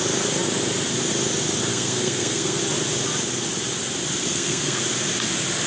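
Steady outdoor background noise: a low rumble with a high, even hiss above it, and a faint click about five seconds in.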